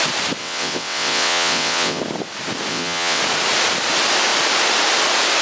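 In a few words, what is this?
wind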